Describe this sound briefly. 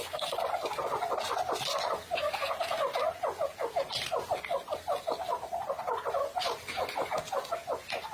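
Many newly hatched grey francolin chicks peeping rapidly and continuously, with a few sharp clicks scattered through.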